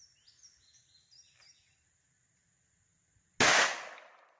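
One loud, sharp pistol shot from a Kel-Tec P-32 .32 ACP pocket pistol about three and a half seconds in, its report echoing and fading over about a second.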